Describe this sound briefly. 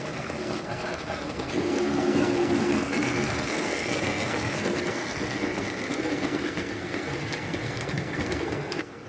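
Model electric train running on metal track: a small electric motor whirring with a steady whine and the wheels rattling along the rails.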